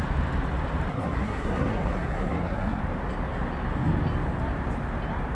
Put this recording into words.
playing the fence to local village sounds in Skoki